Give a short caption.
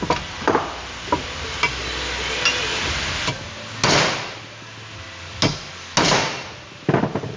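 Hammer blows on a punch, driving the old rubber bushes out of a steel suspension control arm held in a vise. About a dozen sharp, irregularly spaced strikes, some ringing briefly.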